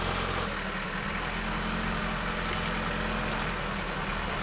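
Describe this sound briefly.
Branson 5025C tractor's diesel engine running steadily, driving the hydraulics of the forestry trailer's crane as it loads logs. A few brief sharp knocks come from the logs in the grapple.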